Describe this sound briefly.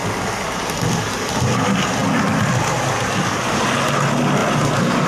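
Model railway locomotive running along the layout's track: the motor whirs and the wheels rattle and click over the rail joints.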